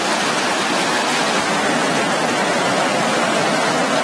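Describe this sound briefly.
Shallow, rocky mountain river rushing steadily over stones.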